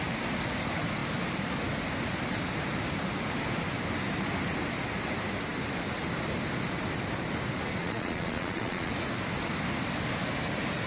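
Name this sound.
waterfall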